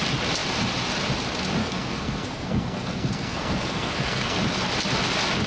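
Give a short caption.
Severe thunderstorm wind and rain: a steady low rumble of wind buffeting the microphone under the hiss of rain.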